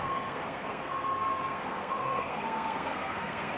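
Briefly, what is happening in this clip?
EMD GP38-2 diesel locomotives running steadily as they approach slowly at the head of a freight train.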